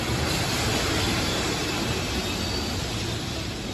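EF210 electric freight locomotive hauling a six-car Tokyu 5080 series train past a station platform, a steady rumble of wheels on rails with a brief faint high tone about two-thirds of the way through.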